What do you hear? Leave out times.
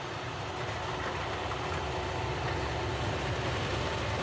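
Kioti compact tractor's diesel engine running while it pushes snow with a front plow blade, growing louder as it comes closer.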